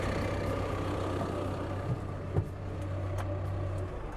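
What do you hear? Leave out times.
Cat F2 backhoe loader's diesel engine idling steadily.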